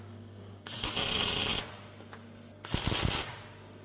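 MIG welder laying two short tack welds, each a crackling burst under a second long, about two seconds apart, with the welder's steady hum between them. It is set high, at step 9, for 2 mm sheet.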